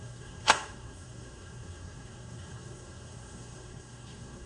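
A single sharp click about two-thirds of a second in as the AGV K3 SV helmet's internal sun visor is dropped with its side slider, followed by a low steady hum with a couple of faint ticks.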